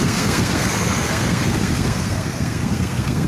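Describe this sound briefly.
Steady wind noise buffeting the microphone.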